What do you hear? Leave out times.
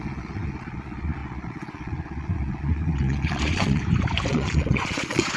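A small engine running steadily with a fast low pulse throughout.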